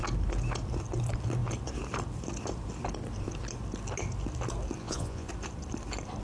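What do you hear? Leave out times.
A person chewing food close to a clip-on microphone, with many small wet mouth clicks and smacks.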